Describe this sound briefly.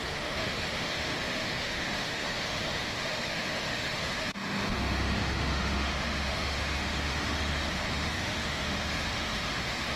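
Large vertical band sawmill running steadily, its motor humming low under the whirr of the saw blade.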